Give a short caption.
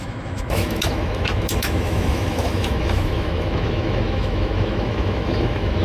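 Hand tools clicking and clinking on the crankshaft pulley bolt as it is undone with a spanner and socket bar, a handful of sharp metallic clicks bunched together.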